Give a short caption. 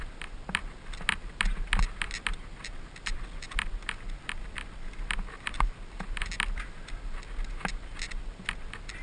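Mountain bike clattering over a rough trail: a steady, irregular rattle of many small clicks and knocks, with tyres crunching on dirt and gravel.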